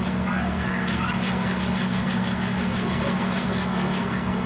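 Two-week-old Siberian husky puppies giving a few faint, short rising squeaks and whimpers while nursing, over a steady low hum.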